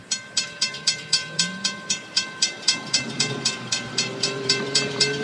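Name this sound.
crossing bell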